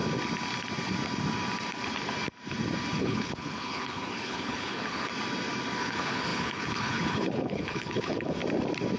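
Sikorsky S-92 helicopter running on the ground with its main rotor turning: the steady whine of its twin turboshaft engines over the rotor noise. Gusts of wind noise buffet the microphone, and the sound drops out briefly about two and a half seconds in.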